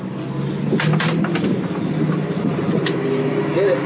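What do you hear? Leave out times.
Yamaha jet ski two-stroke engine being cranked over through a borrowed start/stop switch, which is being tried because the original switch is suspected bad.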